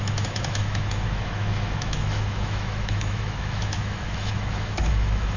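Computer mouse clicks and keypresses: a quick run of clicks about half a second in, then single clicks every second or so, the loudest with a dull thump near the end. Under them runs a steady low hum with a faint high whine.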